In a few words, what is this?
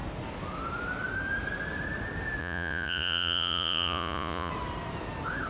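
police siren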